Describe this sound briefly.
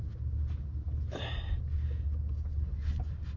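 Scattered light clicks and taps of gloved hands handling parts and hoses in a car's engine bay, over a steady low hum.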